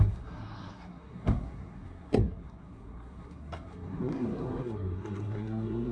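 A few sharp thumps, then a car engine pulling away, its hum rising slowly in pitch through the second half.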